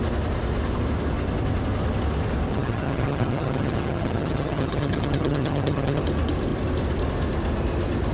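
KAAV amphibious assault vehicles driving past in a column: a steady, loud, heavy rumble of their diesel engines and tracks, with a short run of quick ticking about four and a half seconds in.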